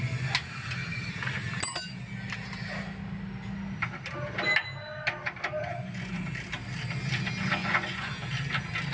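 A hand wrench working the bolts of a Daihatsu Gran Max's left engine mount from underneath: irregular metallic clicks and clinks over a steady low hum.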